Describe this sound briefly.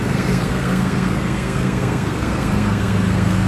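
Steady drone of a motor vehicle in motion, a low engine hum over road noise, unbroken throughout.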